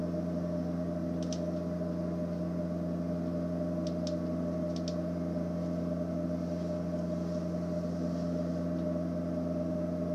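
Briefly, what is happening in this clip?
Steady drone of a Redbird FMX flight simulator's simulated single-engine piston aircraft (set up as a Cessna 172) holding constant power, heard inside the simulator cockpit.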